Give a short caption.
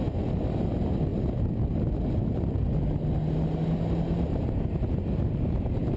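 1995 BMW 318i four-cylinder engine accelerating hard.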